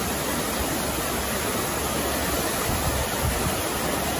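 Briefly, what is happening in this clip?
Fast-flowing floodwater rushing through streets, a steady noise of water.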